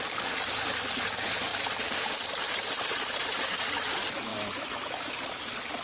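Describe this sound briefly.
Hot spring water running and trickling steadily from its source.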